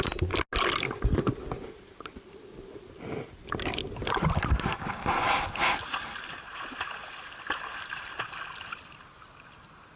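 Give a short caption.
Muffled underwater sound of a snorkeler swimming, heard through a submerged camera.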